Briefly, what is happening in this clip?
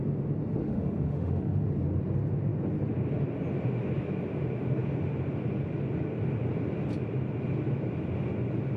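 JR Kyushu KiHa 185 series diesel railcar under way, heard inside the passenger cabin: a steady diesel engine drone and wheel-on-rail rumble with a few faint clicks.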